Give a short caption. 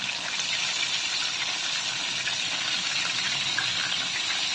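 Whole scored talakitok (trevally) frying in hot oil.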